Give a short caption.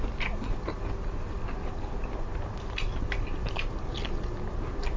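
Close-miked mouth sounds of a person eating with his hands: steady chewing and lip-smacking on rice and fish, with many short, sharp clicks and crunchy bites into raw vegetables such as cucumber.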